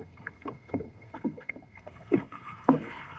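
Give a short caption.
Sea water lapping and slapping against the hull of a small boat.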